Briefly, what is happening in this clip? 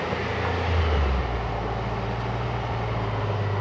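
Lifted 4x4 SUV's engine running at low revs as it crawls over boulders, its pitch shifting up and down with the throttle and growing louder as it approaches.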